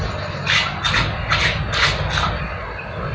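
Metal mop handle sections being twisted apart: a quick series of about six short rasps from the joint, then a single knock near the end as a tube is set down on the table.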